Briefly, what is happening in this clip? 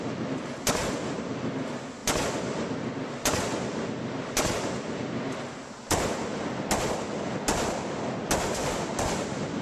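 AR-15 carbine gunfire: a long string of shots, each ringing out with a heavy echo that fills the gaps.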